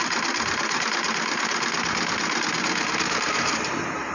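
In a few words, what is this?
sewing machine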